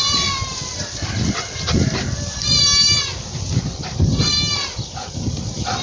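An animal crying out in high-pitched, drawn-out calls, four times, each about half a second long.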